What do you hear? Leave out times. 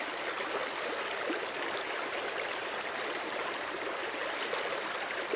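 Stream water rushing steadily.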